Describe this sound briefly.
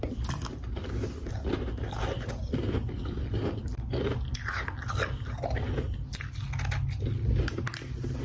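A person biting and chewing crunchy, powdery ice chunks: a continuous run of dense, irregular crunches.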